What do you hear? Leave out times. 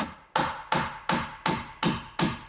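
Hammer nailing the planks of a wooden bed frame.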